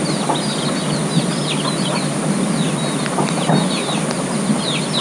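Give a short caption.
Outdoor ambience of many birds chirping steadily, with scattered sharp taps.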